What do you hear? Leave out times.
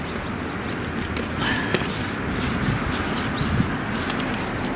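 Footsteps on an asphalt street and outdoor street ambience with a steady low rumble, irregular short scuffs and clicks throughout.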